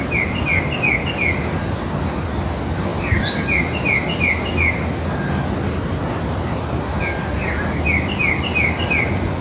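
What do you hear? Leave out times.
Small birds singing over the steady rush of a river.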